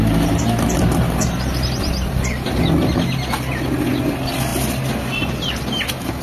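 Sheet of origami paper rustling and being creased by hand, with short crinkly clicks, over a low steady hum. Birds chirp faintly in the background.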